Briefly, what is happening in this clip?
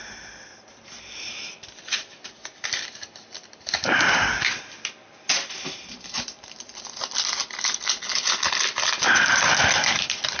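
Foil wrapper of a Pokémon booster pack being torn open and crinkled by hand.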